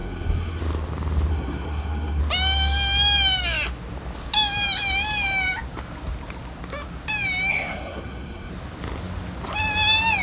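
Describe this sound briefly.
Small kitten meowing over and over.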